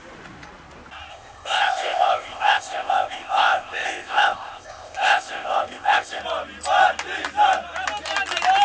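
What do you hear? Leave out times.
A football team's players chanting together in a victory huddle.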